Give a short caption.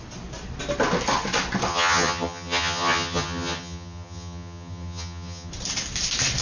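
Hands opening a cardboard hockey-card hobby box and a foil card pack: a run of short scratchy rustles and cardboard scrapes.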